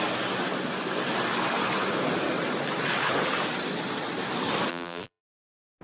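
Surf washing onto a beach: a loud, steady rushing hiss that cuts off abruptly a little past four and a half seconds in. After a short gap, a much quieter stretch follows with a few small knocks.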